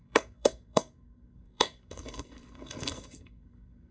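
Handling noise as a skein of yarn is picked up: three quick sharp clicks about a third of a second apart, another click a second later, then a soft rustle.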